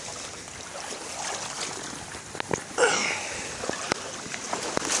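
Footsteps and rustling through brush on a wet creek bank, with several sharp snaps from about halfway through, over a steady hiss.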